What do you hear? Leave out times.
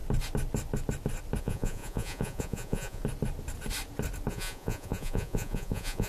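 Wooden pencil writing on paper, close-miked: quick, dense scratching strokes of handwriting.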